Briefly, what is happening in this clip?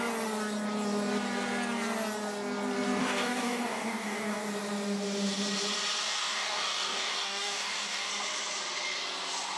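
Rotax Max Junior racing karts, with 125 cc single-cylinder two-stroke engines, buzzing around the circuit together.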